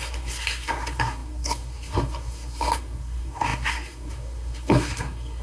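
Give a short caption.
Pieces of a cardboard model handled on a wooden table: a run of light rustles and taps.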